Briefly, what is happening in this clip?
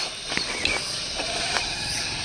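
Insects trilling steadily at several pitches, with scattered sharp clicks.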